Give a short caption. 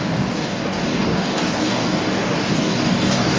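Steady din of factory machinery: a low hum under a dense rushing noise.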